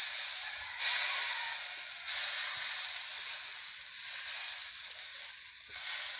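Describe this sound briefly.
Thin rice-flour batter sizzling on a hot oiled tawa as it is flung on by hand, each new splash of batter bringing a fresh surge of hissing.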